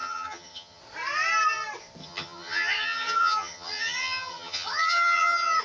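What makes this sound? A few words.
cat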